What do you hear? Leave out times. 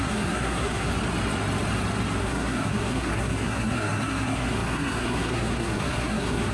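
John Deere 9760 STS combine running.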